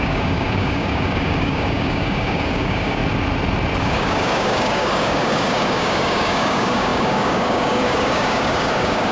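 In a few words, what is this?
helicopter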